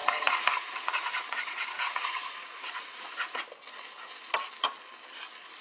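Eggs frying in a nonstick skillet, sizzling steadily, while a spatula scrapes and stirs them against the pan. There are sharp clicks of the spatula on the pan twice, near the end.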